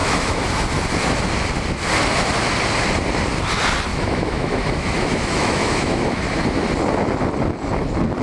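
Loud, steady rush of airflow over a helmet camera's microphone during wingsuit flight.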